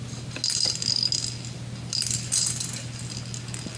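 A hand-held toy rattle shaken in two short bursts, the first about half a second in and the second just past two seconds.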